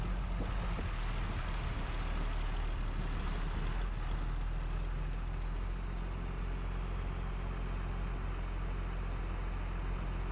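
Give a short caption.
Log skidder's diesel engine running steadily with a low, even drone.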